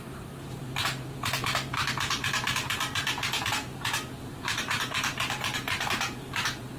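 IBM Model F buckling-spring keyboard typed on key by key along the letter rows, each press a sharp click, a test of the keys after repair. A quick run of presses starts about half a second in, breaks off briefly in the middle and resumes more slowly.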